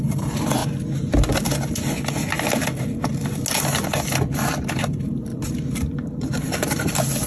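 Hands handling a plastic-wrapped corrugated cardboard mailer and the card packs inside it: rustling and crinkling with scattered sharp clicks and taps, the loudest a knock about one and a half seconds in.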